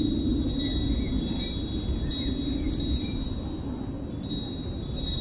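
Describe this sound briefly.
Wind chimes ringing irregularly, many high metal notes struck and overlapping, over a steady low rumble.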